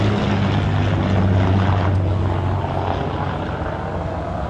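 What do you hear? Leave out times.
Hawker Hurricane Mk IIc's Rolls-Royce Merlin V12 engine and propeller in a low flypast. The engine drone grows louder as the aircraft approaches.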